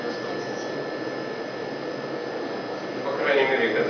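Local cryotherapy machine running, blowing a steady stream of cold air through its hose nozzle: an even hiss with a faint steady high tone in it.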